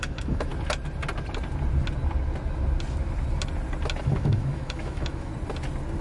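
Car engine idling, heard from inside the cabin as a steady low rumble, with scattered short clicks over it.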